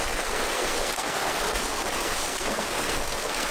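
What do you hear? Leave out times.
A swimmer doing a catch-up freestyle drill, arms and kick splashing through pool water: a continuous churning splash with many sharp slaps of hands and feet hitting the surface.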